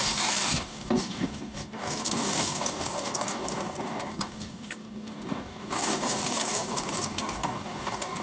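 Water running from a tap into a sink, stopping and starting again twice, with a sharp knock about a second in.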